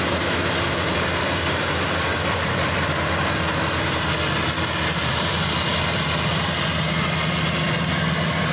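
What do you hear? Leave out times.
Maxxi Bimo Xtreme 2.0 L combine harvester running steadily while it cuts and threshes rice: its engine and threshing drum hum evenly.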